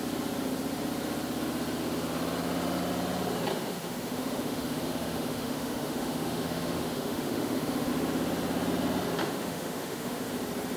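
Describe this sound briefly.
Harley-Davidson Street Glide's V-twin engine running as the bike pulls away from a stop and rides on through town traffic, its note changing in steps as it is shifted.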